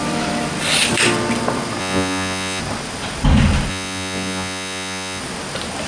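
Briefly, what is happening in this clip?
Scissors snipping through a thick lock of curly hair.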